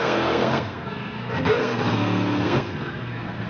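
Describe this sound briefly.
Monster truck engine revving up and dropping back as the truck drives and turns on the dirt track.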